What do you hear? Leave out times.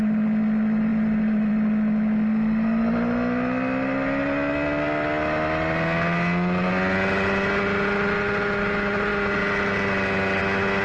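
Onboard sound of a 2011 Suzuki GSX-R750 inline-four racing motorcycle with a full Yoshimura exhaust, running hard at race pace. Its engine note rises and falls in long sweeps.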